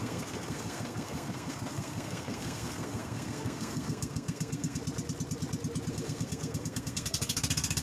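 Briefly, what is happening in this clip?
Small fishing boat's engine running steadily while under way.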